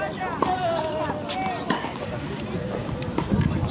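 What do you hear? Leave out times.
Tennis balls struck by rackets in a practice session.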